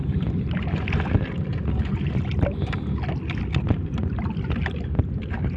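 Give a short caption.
Shallow seawater splashing and sloshing around someone wading through it: a continuous, irregular patter of small splashes at a steady level.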